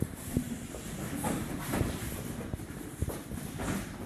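Irregular thuds, slaps and scuffs of two people sparring barefoot on foam mats: feet stepping and strikes landing, with the rustle of karate gi fabric.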